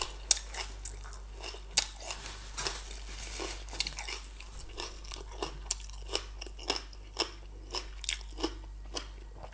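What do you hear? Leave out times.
Close-miked chewing and crunching of spicy green papaya salad and raw greens: a continuous wet, crisp crackle of bites, with a few louder crunches along the way.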